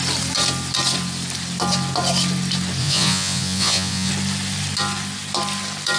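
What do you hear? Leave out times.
Metal spatula stirring chicken in a thick sauce in an aluminium wok: repeated sharp scrapes and clanks of metal on the pan, some ringing briefly, over a steady sizzle.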